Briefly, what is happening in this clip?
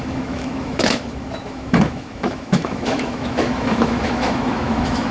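A steady low machine hum.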